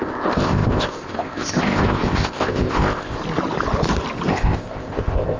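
Dry reed stems scraping and crackling along the sides of a kayak as it is pushed through a reed bed: a dense, continuous rustle of many small clicks that breaks off for a moment near the end.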